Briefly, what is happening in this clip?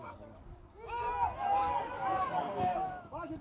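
Footballers shouting and calling to each other on the pitch.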